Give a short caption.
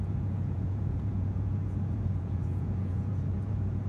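Jet airliner cabin noise in flight: a steady low drone of the engines and rushing air, heard from inside the cabin, with a faint constant hum above it.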